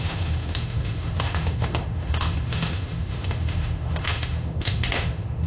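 Plastic food packets crinkling and crackling in the hands as they are squeezed and opened over a bowl. The crackles are irregular, and the sharpest come about five seconds in.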